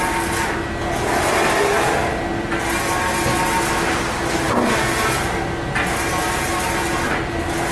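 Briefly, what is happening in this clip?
EXILE Spyder II direct-to-screen inkjet printer printing a screen in unidirectional mode.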